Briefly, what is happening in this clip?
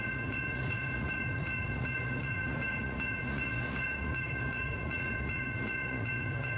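Double-stack container train's well cars rolling past with a low rumble.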